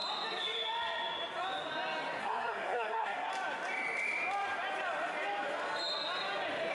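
Many voices calling and shouting over one another in a large sports hall, with a few dull thuds.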